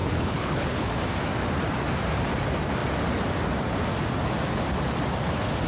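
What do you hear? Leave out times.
Shallow mountain-river rapids rushing over rock slabs close to the microphone: a steady, dense rush of water.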